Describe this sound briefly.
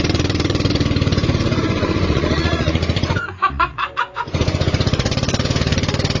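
Small engine of a bangka outrigger boat running steadily at close range with a rapid, even chug.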